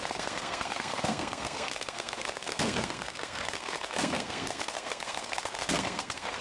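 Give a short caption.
Ground-level firecracker battery (batteria alla bolognese) going off in a dense, continuous crackle of rapid bangs.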